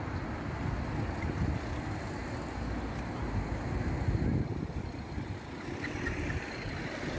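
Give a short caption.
Street traffic.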